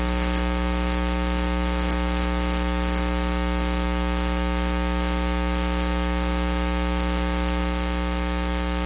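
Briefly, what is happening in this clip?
Loud, steady electrical mains hum and buzz with a layer of hiss, unchanging throughout.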